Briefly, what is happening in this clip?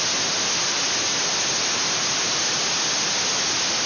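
Rushing white water of creek cascades and a waterfall running at high water, a loud, steady hiss that never lets up.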